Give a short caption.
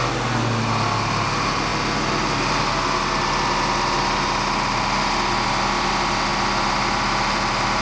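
Diesel engine of a Mercedes-Benz 2423 concrete mixer truck running steadily at idle.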